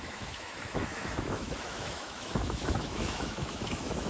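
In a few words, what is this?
sailboat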